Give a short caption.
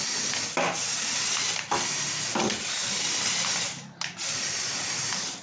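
LEGO Technic remote-control drift car running across a tiled floor: a hissing mechanical whir that comes in several stretches with short pauses between.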